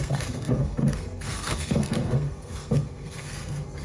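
Plastic cling film crinkling and rustling as hands pull on the lining to lift a frozen ice cream block out of a glass baking dish, with a few irregular light knocks.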